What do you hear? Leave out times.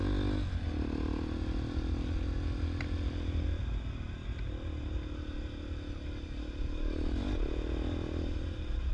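Motorcycle engine running while riding on a dirt road, its note rising and falling several times with throttle changes, over a steady low rumble.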